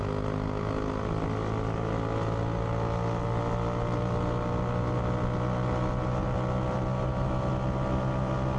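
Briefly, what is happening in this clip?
Racing kart's four-stroke gas engine at full throttle, its pitch climbing slowly along a straight.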